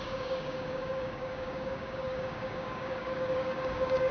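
Outdoor tornado warning siren sounding a steady, unwavering tone, growing louder near the end.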